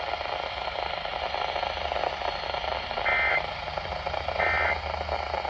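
A Midland weather radio's speaker carries steady broadcast hiss. In the second half come two short buzzy data bursts about 1.3 seconds apart, with a third starting at the very end: the SAME end-of-message tones that close a NOAA Weather Radio emergency alert.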